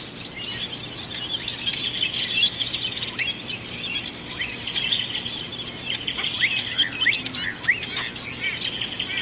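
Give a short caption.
Many birds chirping and trilling over a steady high-pitched insect drone.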